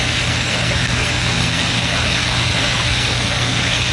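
Steady outdoor night background: an even hiss, brightest in the upper range, with a constant low hum beneath it.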